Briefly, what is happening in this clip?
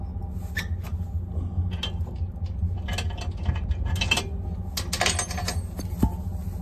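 Pickup truck engine idling steadily while a bumper-pull trailer is unhitched, with sharp metal clinks and rattles from the coupler pin, latch and safety chains.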